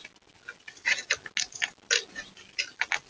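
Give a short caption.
Gray squirrel gnawing and cracking food right at the microphone.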